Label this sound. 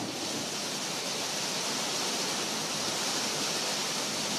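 rain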